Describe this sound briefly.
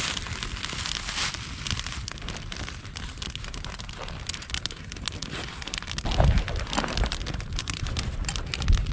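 Handling noise from a nylon backpack and a fabric carry bag: rustling fabric and many small irregular clicks.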